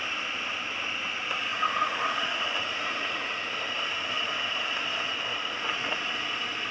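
Steady rush of air streaming over the canopy of a Schleicher ASK 23b glider in flight, heard from inside the cockpit, briefly a little louder about two seconds in.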